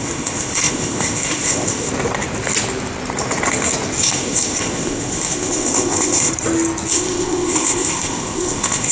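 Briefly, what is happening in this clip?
Budgerigar chewing and shredding a strip of balsa wood with its beak.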